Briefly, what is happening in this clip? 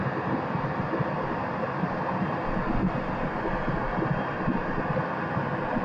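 Steady hum of a fume extractor fan.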